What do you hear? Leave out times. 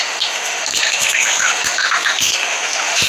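Wet mukbang eating sounds: biting into and chewing a sauce-glazed fried chicken drumstick coated in cheese sauce, with sticky lip smacks and many small irregular clicks throughout.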